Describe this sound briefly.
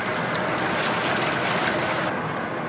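Sea water rushing and splashing along the hull of a shrimp-fishing cutter underway, with wind on the microphone and a steady low engine hum underneath.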